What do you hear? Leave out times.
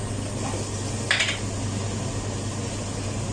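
Steady hiss and low hum of a kitchen.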